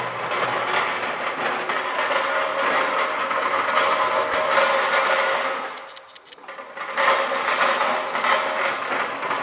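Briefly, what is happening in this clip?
Linde N20 Li electric pallet truck driving over rough ground: a steady drive hum with the wheels rattling over the surface.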